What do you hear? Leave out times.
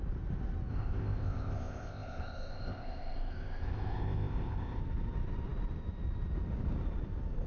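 LiveWire electric motorcycle riding at speed: the electric drive's whine slowly rises and falls in pitch as the bike speeds up and slows down, under heavy wind rumble on the microphone.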